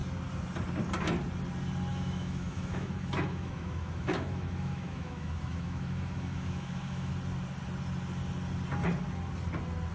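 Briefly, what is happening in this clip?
Excavator diesel engine running steadily with a low drone. Sharp metallic clanks and knocks come at scattered moments.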